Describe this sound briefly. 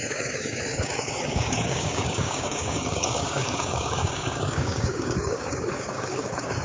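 Water running steadily in a small stream, trickling and pouring over a low drop.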